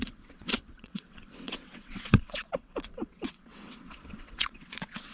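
A person chewing and crunching fried fish close to the microphone: irregular crisp crunches, the sharpest about two seconds in.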